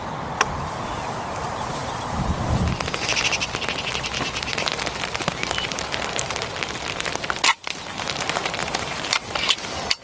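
Single shot from a .22 Theoben MFR pre-charged air rifle about seven and a half seconds in, the loudest sound here, followed by a few sharp clicks and taps near the end. A faint steady hiss of drizzle runs underneath.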